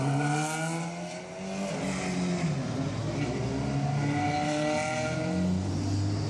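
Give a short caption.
The engine of a motorcycle/go-kart hybrid revving and accelerating, its pitch climbing and dropping back several times.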